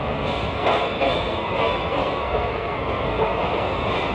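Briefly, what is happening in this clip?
Wheels of an Indian Railways ICF passenger coach rolling over the track: a steady rolling rattle with scattered clacks over the rail joints.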